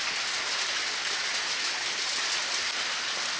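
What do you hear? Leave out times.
Large hail pounding the pavement in a heavy hailstorm, a dense, steady clatter of countless impacts.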